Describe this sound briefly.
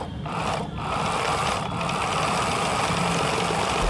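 Small motor of a miniature DIY model tractor running, driving a belt-and-shaft drive to a toy-scale flour mill: a steady mechanical whirring that grows a little louder.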